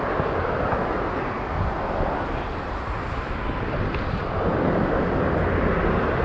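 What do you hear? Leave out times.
Wind rushing over an action camera's microphone while sliding down a groomed snow slope, with the steady hiss and scrape of edges over packed snow.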